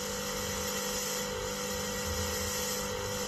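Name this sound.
fogging machine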